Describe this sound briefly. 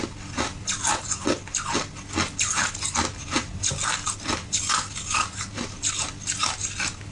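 A person biting and chewing chunks of hard clear ice.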